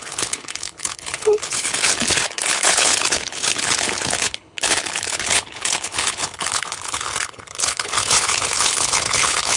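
Thin clear plastic packaging bag crinkling and rustling as it is handled and opened and pens and a pen mold are pulled out of it, with one short break near the middle.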